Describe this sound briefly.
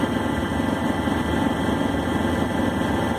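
Syil C6-B mini CNC lathe running, its spindle turning the workpiece with a steady motor hum and whine during a grooving pass with a high-speed-steel part-off blade.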